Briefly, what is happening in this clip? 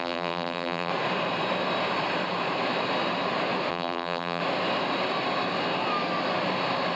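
Boeing 767-300's twin jet engines running at idle, a loud steady whine and rush.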